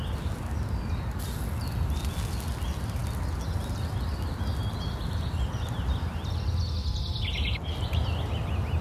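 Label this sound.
bird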